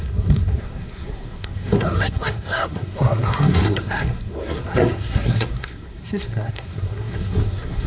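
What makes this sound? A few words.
outboard motor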